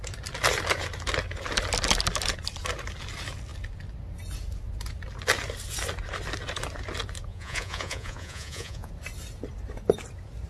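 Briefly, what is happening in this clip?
Plastic bag of composted chicken manure crinkling and rustling in bursts as it is handled and scooped from, with the scrape of a hand scoop and manure pouring into a felt grow bag; a few sharp clicks.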